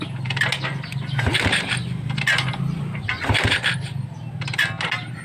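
Kick starter of a 110 cc motorcycle kicked over again and again, a metallic clank about once a second, with the engine not catching: the ignition is giving no spark.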